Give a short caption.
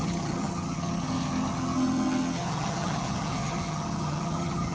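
Dirt bike engine running under load on a trail ride, its pitch rising and falling as the throttle opens and closes.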